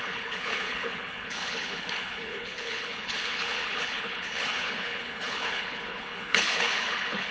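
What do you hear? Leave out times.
Ice hockey practice: skate blades scraping and carving across the ice in repeated swishes, with sharp clacks of sticks and pucks echoing in a large indoor rink.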